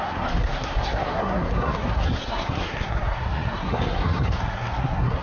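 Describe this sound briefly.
Wind buffeting the microphone in uneven gusts, with small waves lapping against shoreline rocks.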